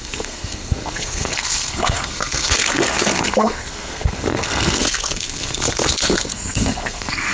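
Small wooden boat being handled on still water: irregular knocks and clicks with a few short creaks, busiest in the middle.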